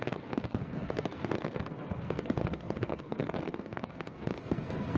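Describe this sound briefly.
Fireworks finale: a continuous rapid barrage of bangs and crackling with no pauses, many shells and fountains going off at once.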